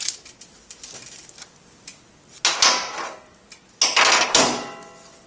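Metal clicks and clinks of a socket wrench working the oil drain plug loose under a motorcycle engine. A sharper clank about four and a half seconds in rings briefly like struck metal.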